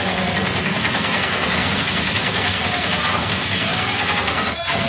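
Sustained automatic gunfire: a submachine gun firing long rapid bursts on full auto, cutting off abruptly near the end.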